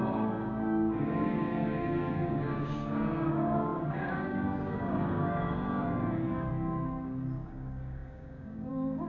Franciscans chruch, Przemyśl, Poland - (75 BI) Prayers
Binaural recording of prayers at the door of Franciscan's Church entrance during a sermon on the first of Catholic Christmas.
Recorded with Soundman OKM on Sony PCM D-100